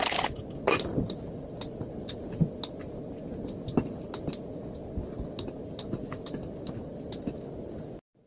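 A metal cup flour sifter rasps briefly over the bowl and clinks as it is set down, then a spoon folds flour into whipped egg batter, with light scattered ticks against the glass bowl. The sound drops away shortly before the end.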